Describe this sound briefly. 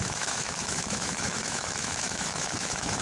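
Rain falling steadily on a nylon tent, heard from inside, a dense hiss of fine drop ticks.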